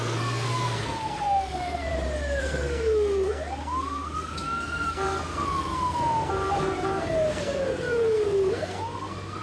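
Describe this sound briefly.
Fire engine's wail siren heard from inside the cab.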